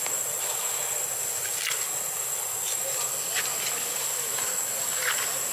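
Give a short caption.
Insects droning steadily in one high, even tone over a hiss of forest background. A few sharp clicks cut through.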